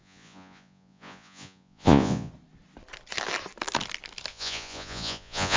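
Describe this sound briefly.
Plastic wrapping and packing bags crinkling and rustling as they are pulled off a new snowblower.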